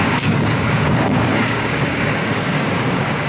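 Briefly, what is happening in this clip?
Steady road noise inside a moving car's cabin as its tyres run on a snow-covered highway.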